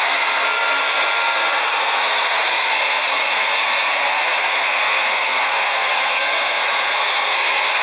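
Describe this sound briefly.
Model train running on the layout track.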